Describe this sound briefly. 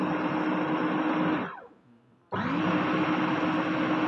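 Electric mini food chopper whirring as it blends a runny flour, egg and coconut-milk batter.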